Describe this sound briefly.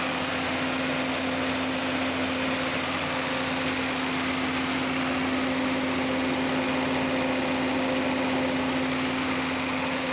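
The Perkins diesel engine of a Caterpillar Olympian D125P1 125 kW generator set running steadily at its governed 1800 rpm, a constant drone with an even high hiss over it.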